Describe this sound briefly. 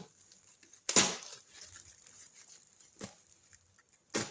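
Black plastic parcel wrapping being slit with a knife and torn and crinkled open by hand: scattered scrapes and rips.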